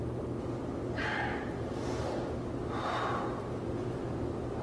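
A man's faint breathing while he exercises on the floor doing single-leg hip bridges: about four soft breaths, with a faint low hum behind them.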